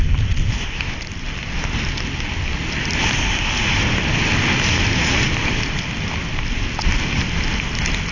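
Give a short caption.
Snowboard sliding through deep powder snow.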